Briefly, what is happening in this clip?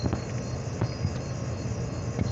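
Crickets chirping steadily.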